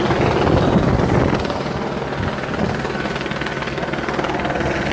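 Steady mechanical drone of a running engine with a fast, regular beat. Irregular low rumbling noise on the microphone in the first second and a half.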